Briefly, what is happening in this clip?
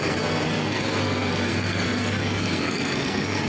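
Steady outdoor ambient noise: an even hiss over a low hum, with no distinct events.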